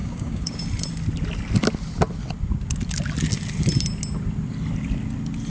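Choppy lake water lapping and slapping against a kayak hull, with wind buffeting the microphone as a steady low rumble. Scattered short clicks and knocks come through, several of them around two seconds and three and a half seconds in.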